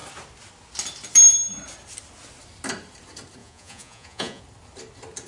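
Scattered sharp metallic clicks and clinks as a metal brake line retaining clip is worked loose and pulled from its bracket by hand. The loudest is a sharp click about a second in, with a brief ring, and lighter clicks follow around two and a half and four seconds in.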